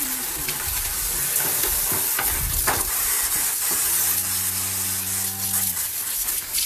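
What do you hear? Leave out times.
A steady hiss.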